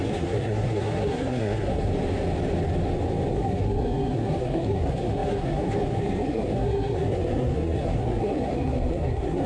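Running noise of a moving passenger train heard from inside the carriage: a steady low rumble of wheels on the track.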